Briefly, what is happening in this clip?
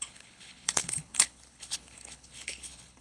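Handling of a Makita lithium-ion battery's cell pack and plastic parts.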